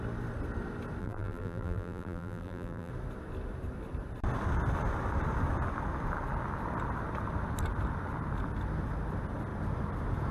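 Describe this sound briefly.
Steady low wind and road rumble from a camera riding on a bicycle through city traffic.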